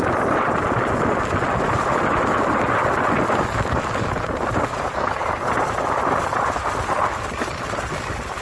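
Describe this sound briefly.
Steady rushing wind and sea noise, with wind buffeting the microphone and the level rising and falling in gusts.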